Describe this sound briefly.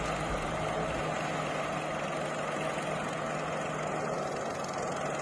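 Tractor engine running steadily under load, driving a threshing machine whose drum churns continuously as dried crop plants are fed into it.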